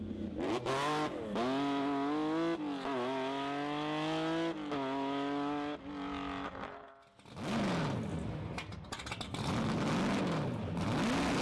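A racing car's engine accelerating hard up through the gears, its pitch climbing and dropping back at each of several quick upshifts. From about seven and a half seconds in comes a rougher, hissier stretch with the revs swinging up and down several times.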